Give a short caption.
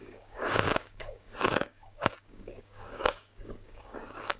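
Refrozen white ice being bitten and chewed.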